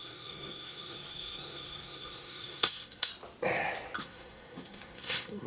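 Compressed air hissing steadily through a leak-down tester into an old Volkswagen engine cylinder that leaks badly, holding only 40 of 100 psi; the owner traces the leak to the exhaust valves. About three seconds in, a sharp snap as the air hose coupling is disconnected cuts the hiss off, followed by a second click and handling noises from the fitting.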